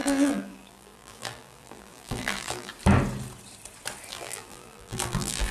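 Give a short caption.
Hands pressing, poking and kneading a lump of homemade borax slime on a tabletop: scattered small wet clicks and squelches.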